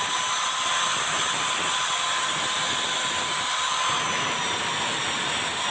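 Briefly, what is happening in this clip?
Angle grinder running with a steady high whine, its abrasive disc grinding the rusted steel of locking pliers.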